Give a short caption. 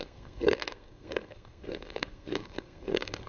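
Close-miked crunching: hard, brittle white sticks are bitten and chewed, with sharp crisp snaps and gritty crunches following one another without a break.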